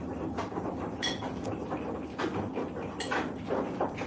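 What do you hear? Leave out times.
Irregular light clicks and taps from a cat batting a plastic suction-cup windmill toy on a steel fridge door, setting it spinning, over a steady low hum.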